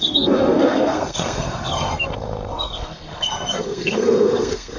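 Two wolves growling at each other as they wrestle in rough play, in repeated harsh bursts.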